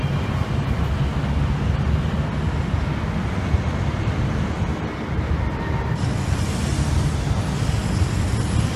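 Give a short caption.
Street ambience with steady traffic noise.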